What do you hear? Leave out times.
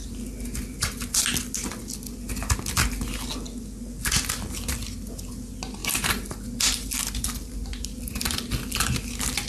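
Dry, brittle soap being cut and crunched: a continual irregular run of sharp crackles and snaps as the soap breaks apart.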